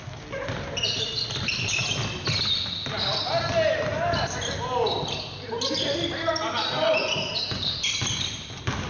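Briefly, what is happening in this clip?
Basketball being dribbled on a hardwood gym floor amid players' voices calling out. Everything rings with the echo of a large gymnasium.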